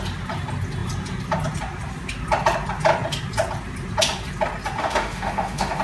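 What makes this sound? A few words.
crochet hook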